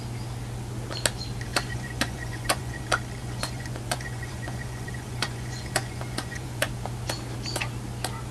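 A string of sharp, light clicks at about two a second, pausing briefly near the middle, over a steady low hum.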